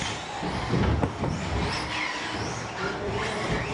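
RC race cars running on a track, their motors whining up and down in pitch as they speed up and slow down.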